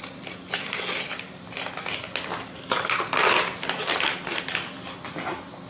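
Small clear plastic parts bag crinkling as it is handled, in short irregular rustles with the loudest about halfway through.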